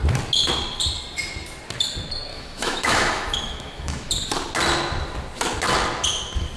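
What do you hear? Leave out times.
Squash rally.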